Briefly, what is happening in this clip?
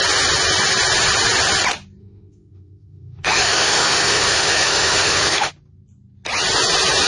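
Power-driven wire wheel scrubbing carbon buildup off a Briggs & Stratton V-twin intake valve.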